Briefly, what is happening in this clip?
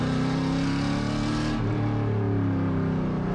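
A Camaro Z/28.R race car's 7.0-litre LS7 V8, heard from inside the cockpit, pulling hard around a track. Its pitch climbs through the revs and drops sharply at each gearchange of the six-speed manual gearbox.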